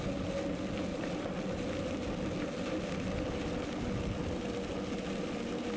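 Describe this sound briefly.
Mountain bike rolling along a gravel path, heard through a bike-mounted action camera's microphone: a steady rumble of tyres on gravel and wind on the microphone, with a faint hum running under it.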